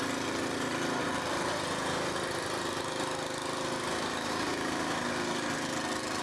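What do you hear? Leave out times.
Pulling garden tractor's engine running steadily and loudly while hitched to the pulling sled.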